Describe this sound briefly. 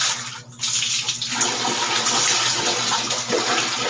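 Water splashing over a person bathing, in loud bursts with short pauses between them, as water is poured over the body.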